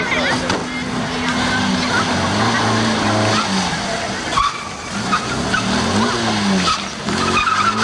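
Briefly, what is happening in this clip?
Small hatchback car's engine revving up and down over and over as it is driven through tight turns.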